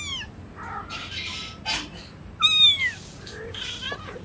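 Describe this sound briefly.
A calico kitten meowing over and over.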